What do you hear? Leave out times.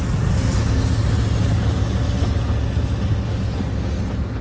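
Union Pacific GE diesel locomotives running past with a steady, heavy engine rumble.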